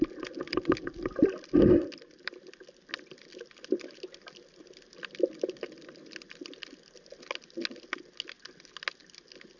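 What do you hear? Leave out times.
Underwater reef ambience: a steady crackle of sharp clicks from snapping shrimp, with louder bursts of rapid rattling.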